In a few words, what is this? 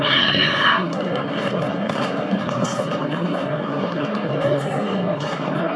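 background noise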